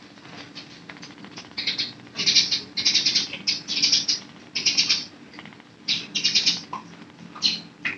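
Young kittens squeaking while they nurse: a series of short, high-pitched squeaks that starts about a second in and comes in clusters until near the end.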